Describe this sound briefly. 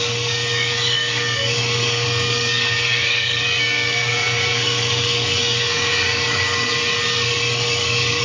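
Table-mounted wood router running at constant speed, its spinning bit rounding over the edge of a wooden cutting board fed along it by hand. It holds one steady pitch under an even cutting hiss, with no change in speed.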